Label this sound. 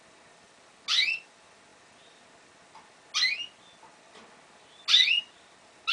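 canary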